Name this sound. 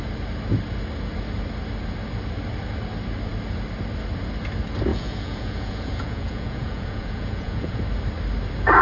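vehicle engine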